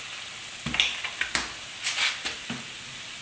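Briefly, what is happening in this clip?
Skillet of jackfruit, onion and garlic sizzling.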